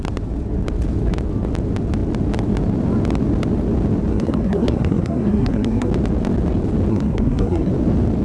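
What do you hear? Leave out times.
Cabin noise of a Boeing 737-500 rolling out on the runway just after touchdown, ground spoilers up.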